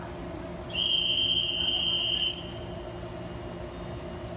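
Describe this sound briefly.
Metro door-closing warning tone.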